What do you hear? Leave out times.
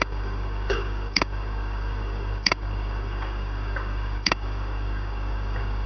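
Computer mouse button clicking.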